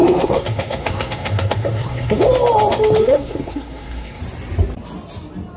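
Black beans being rinsed in a plastic colander under a running kitchen tap, with a fast, regular clicking. Two rising vocal calls cut over it, one at the start and one about two seconds in. The rinsing stops about three seconds in, and a single thump follows.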